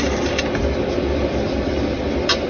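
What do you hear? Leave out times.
Hands handling a water-filled plastic zip bag and a sheet of cardstock on a cutting mat: soft rustles with a few light clicks and taps.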